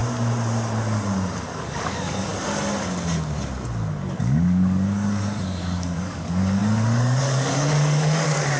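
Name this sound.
car engine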